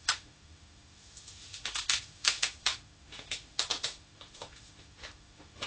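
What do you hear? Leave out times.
Transfer tape being peeled off vinyl lettering on a painted wooden board.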